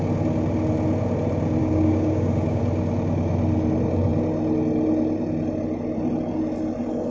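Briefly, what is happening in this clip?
Diesel engine of an Ajax Fiori self-loading concrete mixer running steadily, a low even hum that swells and eases slightly.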